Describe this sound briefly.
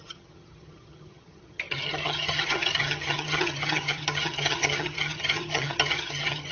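Wire whisk beating a thin liquid batter in a plastic mixing bowl: rapid, steady scraping and clinking of the wires against the bowl.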